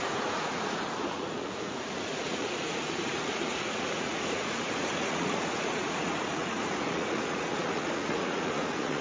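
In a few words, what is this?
stream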